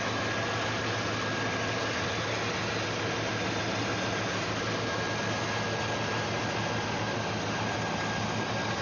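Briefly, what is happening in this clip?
1995 GMC Yukon's 5.7-liter V8 idling steadily, heard with the hood open, with a faint steady high whine over it.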